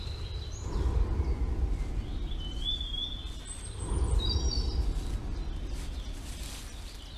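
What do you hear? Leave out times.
Birds chirping in short repeated phrases over a steady low outdoor rumble that swells and eases several times.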